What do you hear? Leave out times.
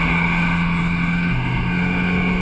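Motorcycle engine heard onboard while riding. The pitch climbs under throttle and drops sharply several times as the rider shifts and rolls off through the bends, with steady wind and road rush underneath.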